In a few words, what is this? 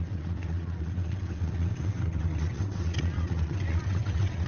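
race car engine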